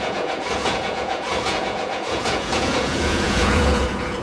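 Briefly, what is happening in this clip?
Chevrolet CUCV M1028's 6.2-litre V8 diesel engine running, with sharp ticks recurring through the steady engine sound.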